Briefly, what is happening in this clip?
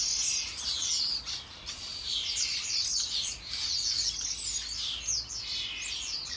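House sparrows chirping: a dense, near-continuous run of short chirps from several birds.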